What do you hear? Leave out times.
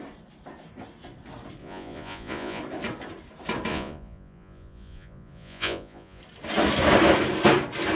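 Objects being handled: scattered clicks and knocks.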